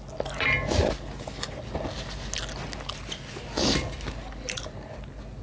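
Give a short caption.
Close-miked chewing and biting on roast chicken wing, crunching and gnawing meat and gristle off the bones, with irregular sharp clicks and wet smacks.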